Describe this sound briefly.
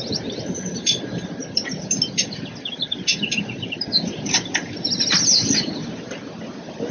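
Steel roof-rack bolts and lock nuts clicking and clinking as they are handled and fitted to a latch.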